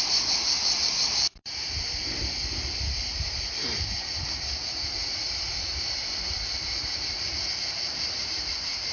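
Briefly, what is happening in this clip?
A chorus of insects shrilling steadily, a high, fast-pulsing buzz.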